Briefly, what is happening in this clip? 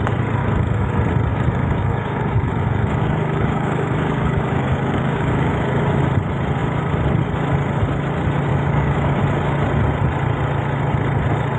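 Motorcycle engine running at a steady cruise, heard from the bike itself while riding, over a constant rush of wind and road noise.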